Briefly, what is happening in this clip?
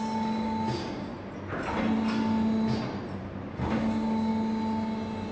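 Metal clanking and rattling of a meat-loading crane's hooks and rail as carcass quarters are hung.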